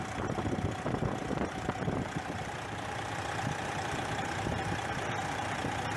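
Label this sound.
diesel engine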